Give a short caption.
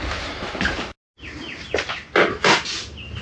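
Scattered knocks and clicks of things being handled and set down, with a few short bird chirps in between.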